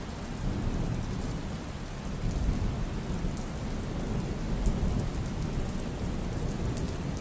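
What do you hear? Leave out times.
Thunderstorm ambience: steady rain with a low rumble underneath and a few softer swells.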